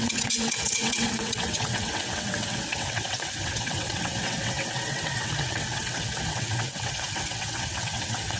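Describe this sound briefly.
Breaded tuna pies deep-frying in hot oil in a stainless steel pot.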